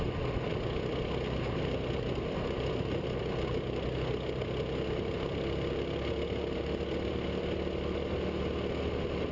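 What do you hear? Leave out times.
Mini sprint racing kart's small engine running hard, heard from on board, steady in loudness with its note wavering a little as the kart goes through the bends.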